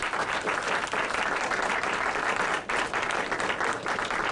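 Audience applauding: many hands clapping together in a dense, steady patter, with a brief dip about three seconds in.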